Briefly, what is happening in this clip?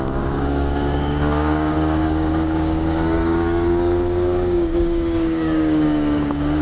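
Yamaha R15's single-cylinder four-stroke engine heard from the rider's seat, revving up as the bike accelerates away.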